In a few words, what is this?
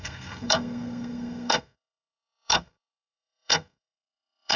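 clock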